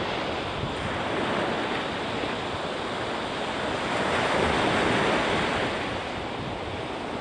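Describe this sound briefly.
Sea waves washing.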